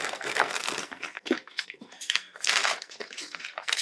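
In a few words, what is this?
plastic bag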